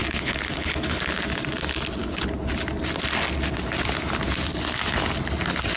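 Plastic padded mailer envelope crinkling and crackling as it is handled and its opened edge is pulled apart, with a run of many small, irregular crackles that thins briefly midway.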